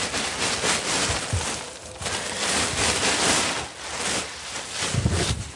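Black plastic bin bag crinkling and rustling as grass clippings are shaken out of it into a plastic compost bin.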